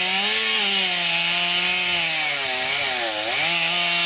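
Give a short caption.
Gasoline chainsaw running at high revs while bucking a thick, hollow linden trunk into rounds.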